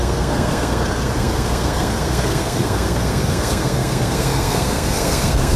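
Steady rush of water and wind with a boat engine running underneath as a low, even drone.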